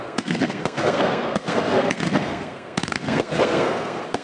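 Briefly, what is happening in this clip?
Eurostar Heavy Nutcase firework battery firing in quick succession: many sharp bangs of launching and bursting shots over an unbroken noisy rush.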